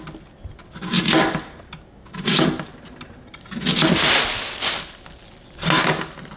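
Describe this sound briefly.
Cleaver chopping peeled sweet potatoes into slices on a plastic cutting board.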